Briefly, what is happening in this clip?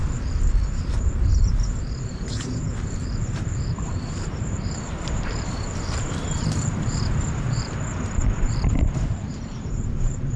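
Insects trilling in a steady high pulse, with a repeating chirp beneath it. Low thumps come now and then.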